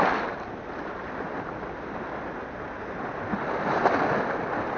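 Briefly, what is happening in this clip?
Sea waves breaking and washing over a flat rock shoreline.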